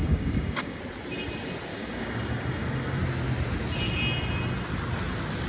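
City bus running, heard from inside the cabin: a steady low rumble of engine and road noise, with a brief knock just under a second in and a faint high whine twice.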